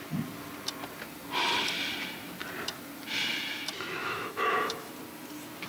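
A man crying: sniffling and sobbing breaths, three breathy gasps about two, three and a half and almost four and a half seconds in.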